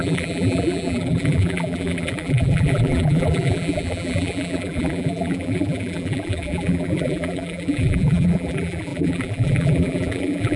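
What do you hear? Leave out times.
Muffled underwater water noise through a camera's waterproof housing.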